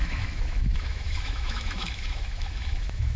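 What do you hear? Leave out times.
Kayak paddle strokes dipping and splashing, with water sloshing along an inflatable kayak's hull, over a gusty low rumble of wind on the microphone.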